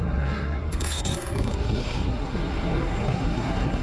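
Bajaj Rouser 200NS single-cylinder engine running as the motorcycle is ridden, with steady wind and road noise. A brief high-pitched hiss comes about a second in.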